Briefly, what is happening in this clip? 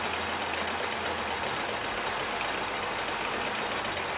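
Metal lathe running while its cutting tool turns down the diameter of a metal rod, a steady dense machining noise.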